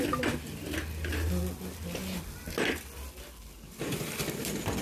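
Metal barbecue tongs clinking against a charcoal grill grate and a plate as pieces of chicken are lifted off, with one sharp, loud clink a little past halfway.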